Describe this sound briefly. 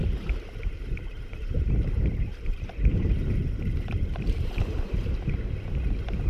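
Strong wind buffeting the microphone: a heavy low rumble that rises and falls in gusts, with faint scattered ticks over it.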